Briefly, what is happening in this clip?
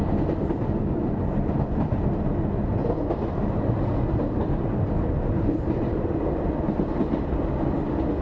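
Izuhakone Railway Sunzu Line electric train car 7301 running between stations, heard from inside the car: a steady rumble of wheels on rails and running gear with no change in level.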